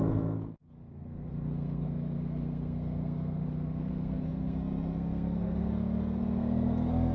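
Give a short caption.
Aprilia Tuono 660's parallel-twin engine running on the road.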